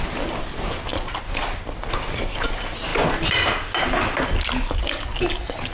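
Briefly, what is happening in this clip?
Close-miked eating sounds of fried chicken wings: biting, chewing and wet mouth clicks and smacks as meat is pulled off the bone.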